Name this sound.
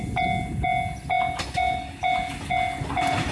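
crossing bell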